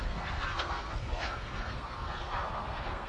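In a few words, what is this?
RC jet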